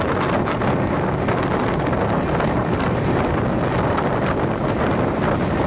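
Steady low rumble of wind buffeting the microphone, with faint crackle.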